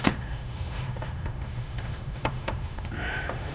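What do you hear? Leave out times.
Sparse light metallic clicks and taps of a small wrench on the exhaust-valve tappet adjusting screw and locknut of a Motorstar X110 engine, as the locknut is loosened to set the valve clearance.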